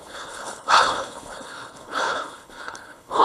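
A person breathing hard close to the microphone, one heavy breath about every second and a quarter.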